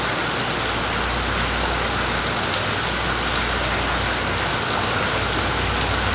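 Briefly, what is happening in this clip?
Steady rain falling, an even hiss with a few faint drop ticks and a low rumble underneath, picked up by a phone's onboard microphone.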